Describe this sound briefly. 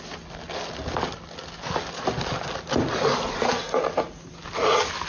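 Paper and cardboard packaging being handled: irregular rustling and crinkling as white wrapping paper is unfolded from a cardboard box, with scattered sharp taps.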